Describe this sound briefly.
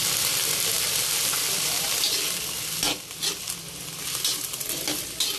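Yard-long beans sizzling in a hot metal wok with a little water just added, a steady hiss.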